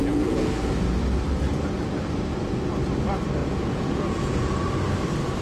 walk Podil, Kiew, Ukraine - atmo walkway